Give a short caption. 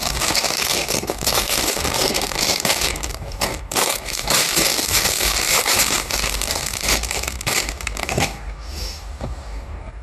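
Plastic cracker bag crinkling and rustling as it is crumpled and handled, with scattered clicks.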